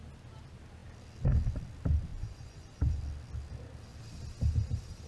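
Dull knocks and thumps on a kayak, five or so at irregular intervals, the loudest about a second in.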